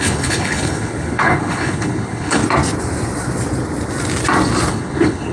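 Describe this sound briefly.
Scattered sharp clinks and knocks at irregular intervals, about seven in all.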